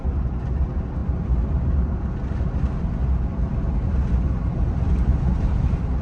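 Steady low rumble of engine and road noise inside the cab of a 2023 Ram 2500 pickup with the Cummins turbo-diesel inline-six, cruising along a highway.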